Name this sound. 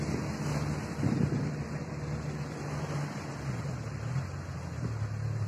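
boat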